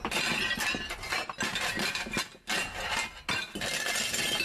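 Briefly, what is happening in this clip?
Broken porcelain toilet shards being scraped up off a plywood sheet with a square shovel and tipped into a cardboard box: repeated runs of scraping, clinking and clattering china, with short pauses between scoops.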